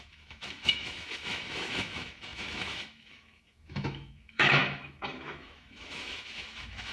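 Plastic packaging crinkling as wrapped drill-press parts are handled, with a sharp knock about four and a half seconds in, the loudest sound, as something hard is set down or bumped.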